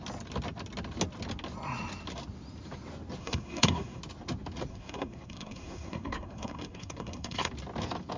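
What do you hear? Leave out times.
Plastic dashboard trim on a Ford Focus ST's centre stack being pried loose with a trim tool: scattered clicks, taps and scrapes as the clips are worked.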